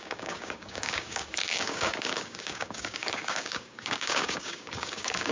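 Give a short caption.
Gift wrapping paper crinkling and rustling in irregular bursts as it is handled and unfolded.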